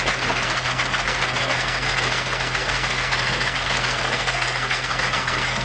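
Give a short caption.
Steady machinery drone with a constant low hum under it, unchanging throughout.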